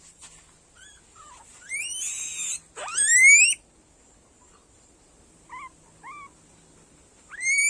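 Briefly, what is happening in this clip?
Guinea pig squealing as it is handled.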